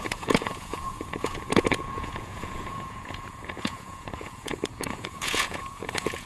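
Wind rushing over an action camera's microphone and water spray from a water ski skimming across a lake, with a faint steady whine and many short sharp hits of spray and chop against the ski and camera.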